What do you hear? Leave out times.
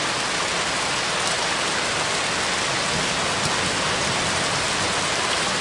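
Steady rain.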